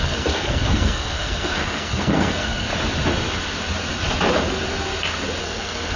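Narrow-gauge steam locomotive standing with steam hissing steadily from it. A few short knocks sound partway through.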